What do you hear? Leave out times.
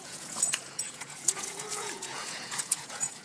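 A dog panting as it moves and noses about in wet mud, with scattered squelching, splashing clicks from its paws in the mud.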